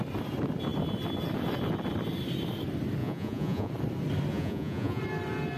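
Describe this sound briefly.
Slow street traffic wading through floodwater: engines of auto-rickshaws, motorcycles and cars running in a steady wash of noise.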